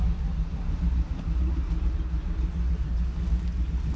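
A car engine idling with a deep, steady, fluttering rumble.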